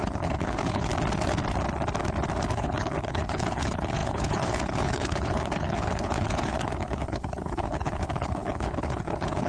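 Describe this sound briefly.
Baja Sidewinder speedboat's 5.7-litre 350 Mag V8 running under way, mixed with wind rushing over the microphone and water rushing past the hull.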